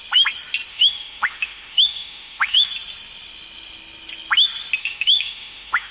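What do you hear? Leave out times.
Night chorus of frogs and insects.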